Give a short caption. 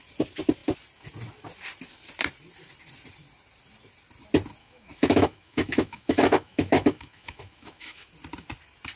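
Scissors cutting a sheet of paper along a curved line, with paper rustling as it is handled: irregular snips and crinkles.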